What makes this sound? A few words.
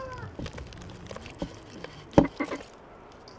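rooster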